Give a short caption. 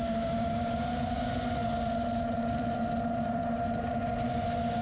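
FPV quadcopter's brushless motors whining at a fairly steady pitch while it cruises.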